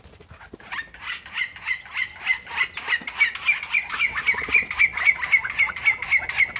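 Green-barred woodpecker (Colaptes melanochloros) giving its long call: a rapid, even series of sharp notes, about five a second. It starts about half a second in and grows louder.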